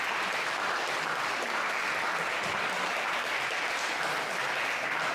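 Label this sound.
applause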